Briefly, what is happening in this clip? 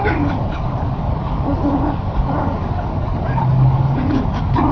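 Short animal calls, scattered, over a steady low background noise.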